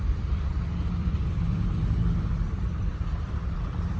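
Outboard engine of a passing motorboat running steadily, heard as a low hum over a rumble.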